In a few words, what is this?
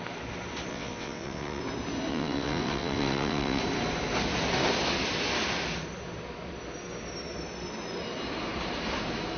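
washing machine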